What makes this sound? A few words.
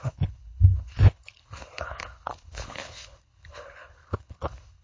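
handling noise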